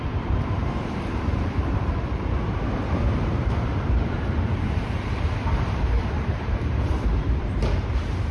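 Busy railway station platform ambience: a steady noisy rumble with faint indistinct voices, and one sharp click about seven and a half seconds in.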